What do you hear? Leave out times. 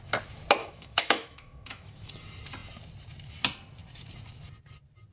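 Irregular metallic clicks and taps of a wrench and gloved hands working a fitting on a snowmobile engine's oil injection pump, with glove and rag rustling between the clicks. A faint low steady hum runs underneath.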